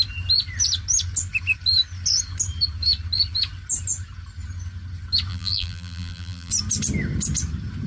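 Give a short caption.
Male Van Hasselt's sunbird (kolibri ninja) singing: a fast, high-pitched stream of sharp chirps and twitters with short pauses.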